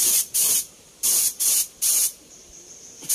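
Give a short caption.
Gravity-feed paint spray gun hissing in many short bursts as the trigger is pulled and released over and over.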